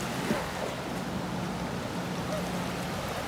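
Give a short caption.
Small ocean waves washing onto a sandy shoreline, a steady rushing wash, with a faint low hum underneath.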